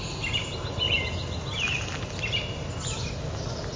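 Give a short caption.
Birds singing and chirping, many short calls, over a faint outdoor background.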